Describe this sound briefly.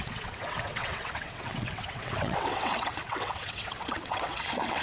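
Shallow stream water splashing and sloshing in irregular bursts as men wade through it and plunge conical bamboo fish traps into the streambed.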